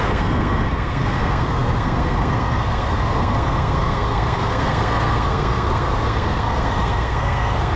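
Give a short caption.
Motorcycle riding along a road at steady speed: a steady low rumble of engine and road noise with a faint steady whine.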